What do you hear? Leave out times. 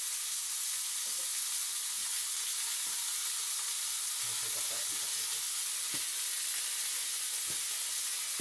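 Minced pork frying in hot olive oil in a frying pan: a steady sizzle, with a few short knocks of a wooden spatula breaking up and turning the meat.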